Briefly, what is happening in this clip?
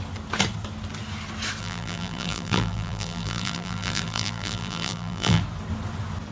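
Car sponge soaked in thick, creamy soap paste squeezed by hand: quiet squelching with three sharp wet clicks.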